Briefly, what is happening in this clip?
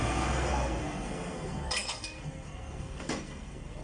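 Heavy engine of a truck-mounted crane running with a steady low rumble, with several sharp metallic clinks from the crane's rigging and the cable drum as the drum is lifted off a truck bed.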